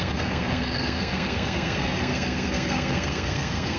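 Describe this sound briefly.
Passenger train coaches rolling past at close range: a steady, loud rumble of wheels on rail.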